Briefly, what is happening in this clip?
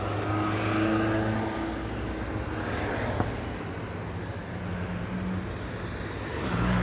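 Traffic noise: cars passing, over a steady low engine hum.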